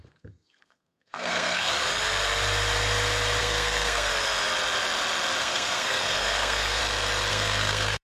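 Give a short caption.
Corded jigsaw cutting a curve through plywood.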